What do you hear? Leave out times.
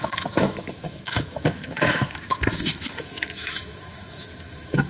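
Scattered sharp clicks, knocks and short scraping rustles of handling noise close to the microphone, coming irregularly throughout with short quiet gaps.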